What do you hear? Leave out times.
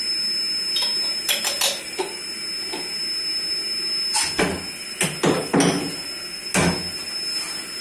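Glass and plastic spice jars knocking and clinking as they are handled in a wooden kitchen cabinet and set down on a stone counter, about a dozen scattered knocks and clicks.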